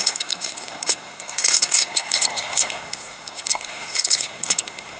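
Small plastic Transformers Optimus Prime toy being transformed by hand: its joints and parts clicking and snapping as they are folded and pushed into place. Scattered light clicks, with a busier run about two seconds in.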